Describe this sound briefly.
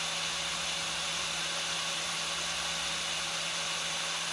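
Angle grinder running steadily with a brass spoon lure blank held against its spinning flat disc: a constant motor whine under an even grinding hiss.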